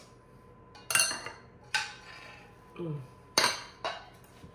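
Metal spoon scraping and clinking against the inside of a pot as the last of a white sauce is scooped out, in a few separate strokes, the loudest about a second in and about three and a half seconds in.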